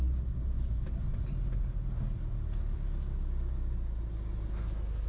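R53 Mini Cooper S driving, heard from inside the cabin: a steady low rumble of engine and road noise.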